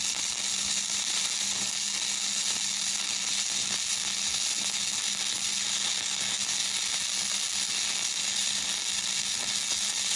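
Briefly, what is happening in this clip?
Flux-core (gasless) wire-feed welding arc from a Hobart Handler 140, making a steady crackling hiss as a vertical-down bead is run.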